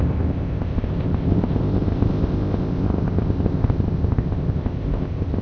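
Wind from a paraglider's flight buffeting the microphone: a steady, low rumble.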